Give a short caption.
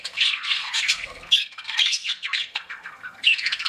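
Pet budgerigars chattering.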